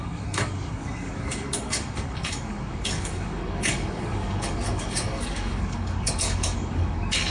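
Spanner working a nut or bolt on the steel base of a band saw blade sharpener: scattered light metallic clicks and taps, the loudest about three and a half seconds in, over a low steady background hum.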